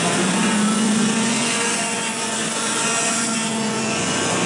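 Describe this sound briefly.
Several two-stroke racing kart engines running together as the karts lap the circuit, their overlapping pitches rising and falling as each driver lifts and accelerates through the corners.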